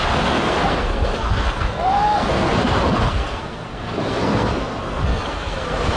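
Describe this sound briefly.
Small sea waves washing onto a sandy shore.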